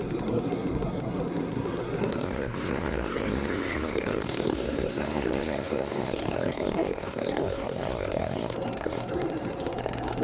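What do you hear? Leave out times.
Spinning reel's drag clicking rapidly as a big fish pulls line, which the angler takes for a trophy pike.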